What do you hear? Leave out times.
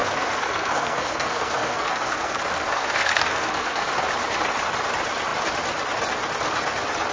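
Vintage tractor engine running steadily at idle, a fast even mechanical clatter.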